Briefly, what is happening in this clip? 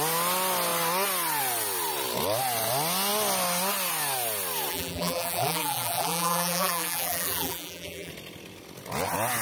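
Stihl MS 181 two-stroke chainsaw cutting birch logs, its engine revving up and falling back again and again as the chain bites into the wood.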